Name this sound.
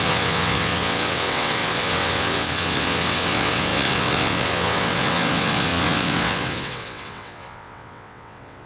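small engine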